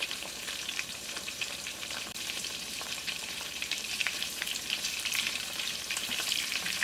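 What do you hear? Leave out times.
Pork-stuffed fried tofu sizzling and crackling in hot oil in a pan.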